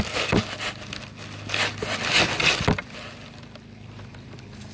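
Handling noise on a phone's microphone as it is settled on the grass: three sharp knocks, two close together at the start and one about three seconds in, with light rustling between.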